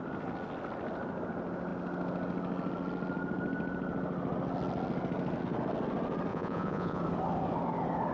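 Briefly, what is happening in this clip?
City ambience: a steady rumble of traffic with distant sirens wailing, their pitch slowly rising and falling and overlapping.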